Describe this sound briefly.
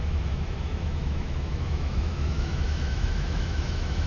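Airbus A320's twin jet engines spooling up for takeoff, heard from the cockpit.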